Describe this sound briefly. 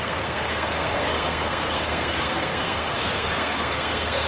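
Jungle ambience: a steady hiss with insects chirping in quick pulses high up and brief bird calls now and then, over a low steady hum.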